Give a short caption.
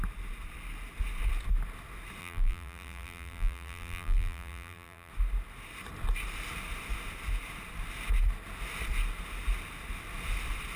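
Mountain bike descending a rough dirt trail: wind buffeting the helmet-mounted camera's microphone in uneven low gusts over tyre noise on the dirt, with a few sharp knocks and rattles from the bike over bumps.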